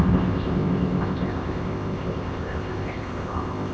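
Stationary Amfleet passenger train standing at a station platform, its onboard equipment giving a steady hum and rumble with a steady low tone.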